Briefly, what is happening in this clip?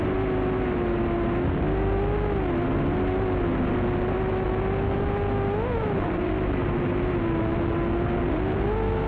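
FPV racing quadcopter's motors whining as it flies laps, the pitch constantly swooping up and down with throttle through the turns, over a rough low rumble.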